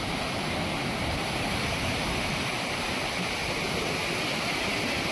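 Steady rush of muddy floodwater churning through the open gates of a river barrage, an even, unbroken water noise.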